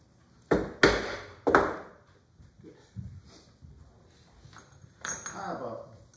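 Wooden mallet striking the steel bench holdfasts to set them against the board: three sharp knocks with a short metallic ring, close together in the first two seconds.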